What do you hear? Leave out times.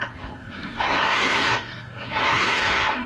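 Cardboard laptop shipping box being handled.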